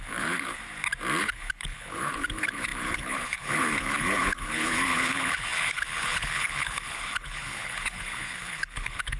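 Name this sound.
motocross bike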